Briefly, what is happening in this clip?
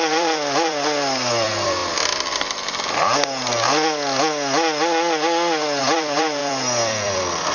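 Small racing minibike engine blipped in quick revs on the grid.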